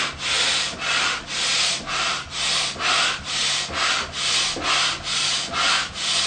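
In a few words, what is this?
air pump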